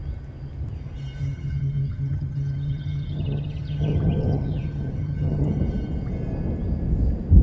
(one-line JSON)
{"title": "Buchenberg, Deutschland - Donnergrollen", "date": "2005-06-29 19:17:00", "description": "Donnergrollen, kurzer Hagelschauer, Gebimmel von Kuhglocken, das Gewitter zieht ab. Kein Regen.", "latitude": "47.73", "longitude": "10.15", "altitude": "957", "timezone": "Europe/Berlin"}